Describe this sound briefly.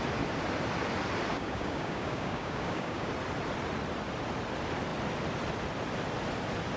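White-water rapids and small falls rushing through a rocky river gorge.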